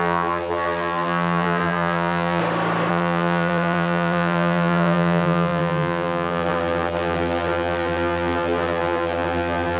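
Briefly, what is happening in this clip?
Craftsman LT1000 lawn tractor's Briggs & Stratton opposed-twin engine running steadily on a freshly fitted four-screw Nikki carburetor after a light tune. It runs pretty well.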